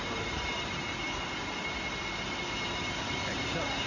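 Steady background noise of a busy covered fish market: an even din with a constant thin, high machine whine running through it. A man's voice begins near the end.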